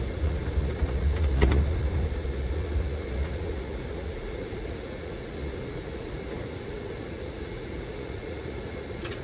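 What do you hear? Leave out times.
Inside a double-decker express bus.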